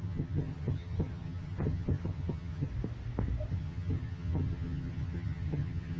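A British Shorthair cat in heat purring: a low, throbbing hum, with faint scattered clicks over it.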